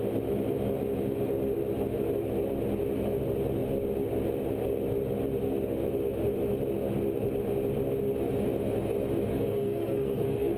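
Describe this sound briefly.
Twin turboprop engines and propellers of a Saab 340 running steadily, heard from inside the cockpit as an even, dense drone that holds one pitch throughout.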